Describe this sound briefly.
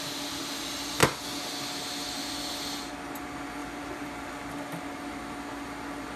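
TIG welding arc on 16-gauge 304 stainless at about 100 amps: a steady hiss over a low hum as the fillet bead is run.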